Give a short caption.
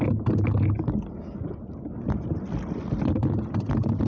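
Wind rumbling on the microphone in irregular gusts, over water sloshing against the hull of a small outrigger fishing boat on choppy sea.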